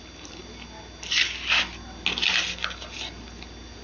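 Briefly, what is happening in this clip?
Chicken marinade being mixed in a ceramic bowl: soft wet squishing and rustling of spiced chicken pieces and onion, broken by several sharp clicks against the bowl.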